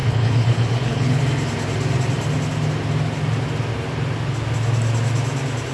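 A low rumble that swells and fades, much like a motor vehicle passing outside.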